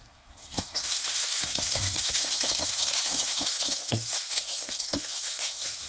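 Footsteps crunching and rustling through a thick layer of dry fallen leaves, irregular crackles over a steady hiss of open air that comes in suddenly about half a second in.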